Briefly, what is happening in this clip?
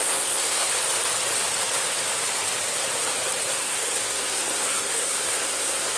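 Waterfall plunging into a rock pool.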